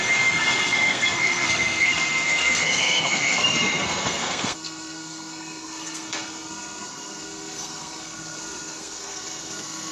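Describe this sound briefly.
RegioJet passenger coaches rolling along the platform with a high metallic squeal over the running noise.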